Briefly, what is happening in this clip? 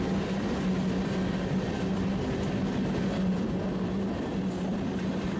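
Freight cars of a long mixed manifest train rolling past: a steady rumble and rattle of steel wheels on rail, with clicking over rail joints.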